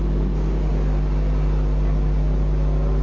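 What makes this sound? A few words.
electrical hum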